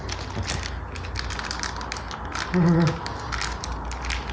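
Clear plastic bag crinkling and crackling in a run of small irregular crackles as fingers pick at it and pull it open. About three seconds in, a short voiced grunt or hum from a person.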